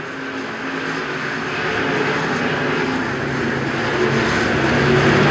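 The engines of a field of dirt-track stock cars running at race speed, a layered drone that grows steadily louder as the pack comes around toward the listener.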